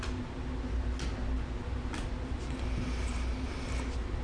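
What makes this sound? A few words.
trading cards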